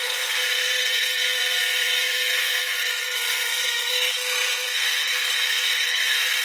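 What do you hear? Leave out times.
Metal lathe cutting a large metal disc: a steady machine whine with a high, even cutting note.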